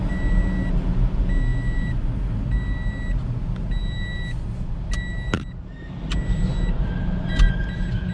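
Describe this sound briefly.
Car interior while driving slowly through a car park: steady engine and tyre rumble.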